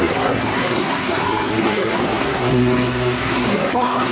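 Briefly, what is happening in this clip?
A boat's outboard motor runs steadily, with water rushing past.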